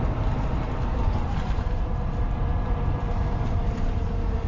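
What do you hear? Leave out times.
Volvo B9R coach on the move, heard from inside the passenger saloon: engine and road rumble with a whining drivetrain tone that slowly falls in pitch.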